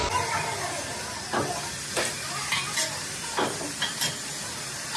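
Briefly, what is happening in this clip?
Lathe turning a steel truck wheel rim: a steady hiss of the cutting tool on the spinning rim.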